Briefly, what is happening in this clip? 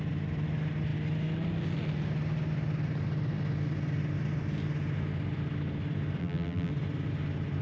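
Snowmobile engine running steadily under way, its pitch wavering only slightly as it carries riders along a snowy trail.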